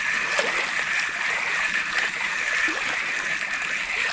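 Small waves lapping and trickling among shoreline rocks in shallow water, with a steady high-pitched hum over it.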